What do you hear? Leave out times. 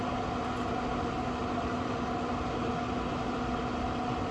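Traeger Pro Series 34 pellet grill running while it smokes, its combustion fan giving a steady, even hum.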